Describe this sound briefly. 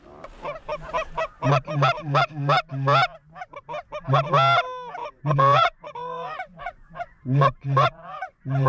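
Canada goose honks and clucks in quick runs of short, loud calls, some very close.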